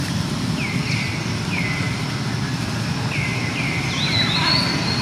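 Animal calls: about six short chirps, each falling in pitch, followed near the end by a higher, longer call, over a steady low outdoor rumble. A brief knock sounds near the end.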